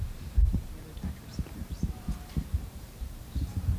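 Microphone handling noise: irregular low bumps and knocks, the loudest about half a second in.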